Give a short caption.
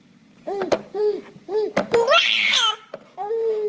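Infant of about eight months babbling and squealing in short separate calls, some sliding in pitch.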